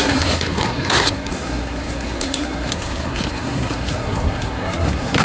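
Rustling and gritty handling noise of a houseplant being repotted: a plastic potting-soil bag crinkling and soil and terracotta pots handled on concrete, with louder rustles at the start, about a second in and near the end.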